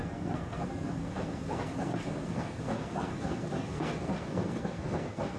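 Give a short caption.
Steam-hauled passenger train pulling away and gathering speed, heard from an open carriage window: the coaches' wheels clatter rapidly over the rail joints over a steady running rumble, growing louder as the train picks up speed.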